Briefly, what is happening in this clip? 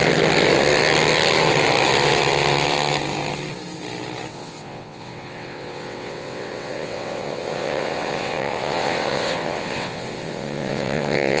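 Several racing ATV engines at high revs, their pitches rising and falling together as the riders throttle through the turns.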